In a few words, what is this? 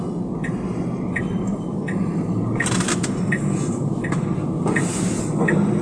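turn signal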